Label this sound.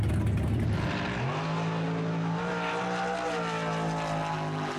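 car engine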